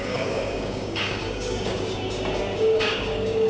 Gerrit Riegveld Academie - Anouncment to close the building
Two people parodying the voice that will announce the closing of the academie like every evening.